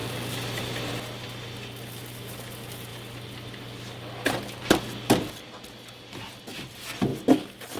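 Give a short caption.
Kitchen prep work: irregular knocks, thuds and clinks of tools and meat being handled on a work surface, over a steady low hum.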